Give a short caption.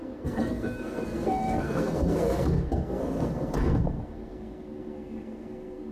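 Inside a limited express train car, a sliding door opens.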